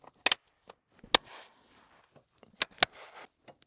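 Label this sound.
air filter housing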